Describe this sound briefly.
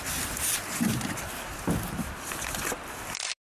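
Scattered knocks, bumps and rubbing on the floor of an aluminium fishing boat as a man moves about and handles gear beside a netted fish.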